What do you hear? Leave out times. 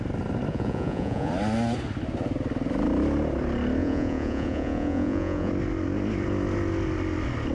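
Enduro motorcycle engine running continuously while ridden off-road, its pitch repeatedly rising under throttle and falling back as the rider shifts and eases off.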